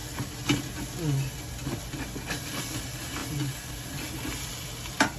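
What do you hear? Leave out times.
Yellowtail fish sizzling on an electric grill while a wooden spatula and fork scrape and click against the metal grill rack.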